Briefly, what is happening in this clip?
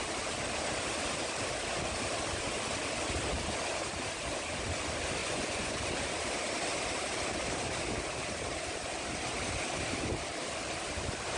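Large waterfall's steady rush of falling water and spray, with an uneven low rumble underneath.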